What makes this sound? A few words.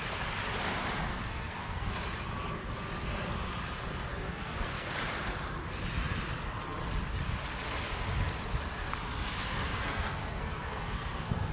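lake waves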